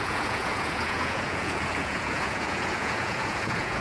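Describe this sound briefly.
Running water rushing and splashing steadily into a fish pond, a continuous even hiss that doesn't let up.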